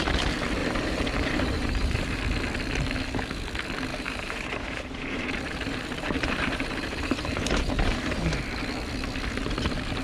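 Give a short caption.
Calibre Sentry mountain bike being ridden along a forest trail: steady tyre noise over the dirt, with scattered knocks and rattles from the bike over bumps.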